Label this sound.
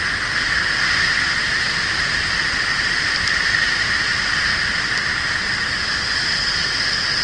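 hiss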